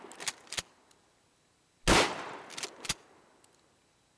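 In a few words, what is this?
shotgun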